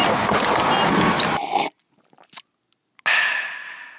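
Gas pump card reader: clicks and two short beeps as a card is inserted at the pump. After a break of about a second of silence, the pump starts dispensing fuel with a steady whine that trails off.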